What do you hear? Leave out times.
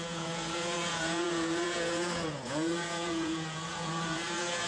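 Yamaha quad bike's engine revving hard, its pitch rising and falling over and over as the throttle is worked, with a few brief drops in revs.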